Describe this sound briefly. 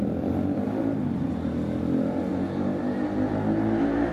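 Road traffic.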